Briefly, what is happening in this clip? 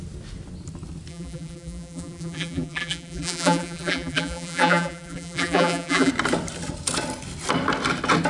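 Wood fire crackling in a small cast-iron stove: irregular pops and snaps over a low steady rumble.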